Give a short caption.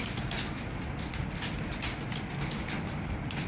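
Many computer keyboards typed on at once by a roomful of typists: a dense, continuous, irregular clatter of keystrokes.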